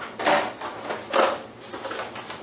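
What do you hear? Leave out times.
Handling noise as gloved hands pick up a cardboard box of engine bearings.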